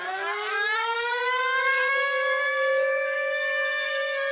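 Air-raid siren winding up, rising in pitch for about a second and a half and then holding a steady wail, as the intro of a wrestling entrance theme.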